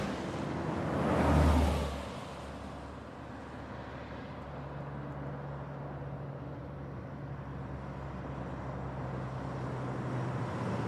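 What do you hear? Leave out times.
Fast traffic on a trunk road: vehicles passing at speed, their tyre and engine noise swelling and fading.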